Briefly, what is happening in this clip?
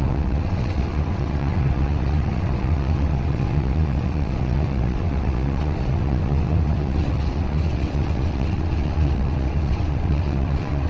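Dennis Dart SLF single-deck bus with a Euro 3 Cummins diesel engine, heard from inside the saloon, running steadily on the move: a loud, even low drone over road noise.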